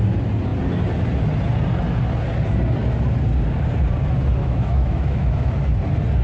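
Deep, steady exhaust rumble from modified cars driving slowly past one after another: a lowered black sedan with a large single exhaust tip, then a Subaru Impreza hatchback.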